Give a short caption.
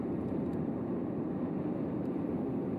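Steady road noise inside a moving car: tyres on the road and the engine running at a constant cruising speed, an even rumble with no change.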